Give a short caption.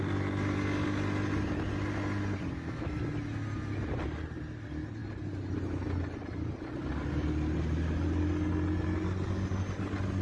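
Yamaha Kodiak 450 ATV's single-cylinder four-stroke engine running under way, its speed rising and easing off several times as the throttle changes.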